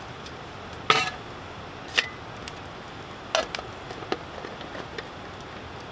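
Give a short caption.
Wood campfire crackling.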